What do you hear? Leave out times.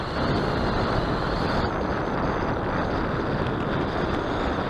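Loud, steady wind rushing over the microphone of a paraglider in flight.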